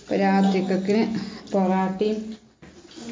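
A woman talking, in two short phrases, with a sharp knock at the very start.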